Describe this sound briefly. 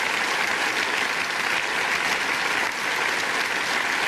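Large studio audience applauding: steady, even clapping.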